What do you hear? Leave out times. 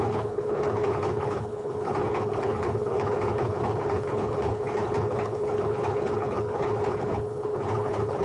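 TTY teleprinter clattering steadily as it types out a message, under a steady hum.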